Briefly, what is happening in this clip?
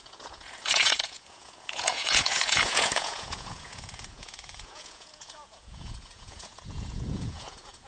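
Airsoft electric gun firing on full auto.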